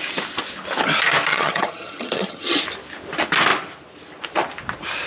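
Handsaw cutting through a board of 12 mm wooden cladding on a workbench, in short strokes roughly a second apart.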